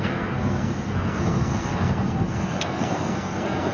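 Electric 1/10-scale RC touring cars running on an asphalt track: a steady mechanical hum, with a thin high motor whine rising in pitch near the end as a car accelerates.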